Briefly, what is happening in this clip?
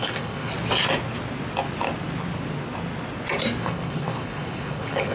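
Light, irregular metallic clicks and short scratches of a steel scriber and hand tools on metal, as the scriber is run along the lathe chuck jaws to mark an aluminium pulley.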